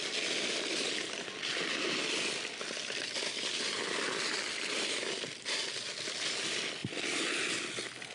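Bone meal and goat droppings poured and shaken from a metal pan onto dry leaf mulch: a dry rustling and crackling that swells and fades several times, with a single sharp tap about seven seconds in.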